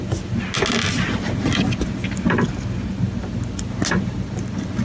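Small plastic LEGO pieces clicking and tapping as they are handled and pressed together on a wooden table: a few separate sharp clicks, the loudest about a second in with a short rattle after it, and another near the end.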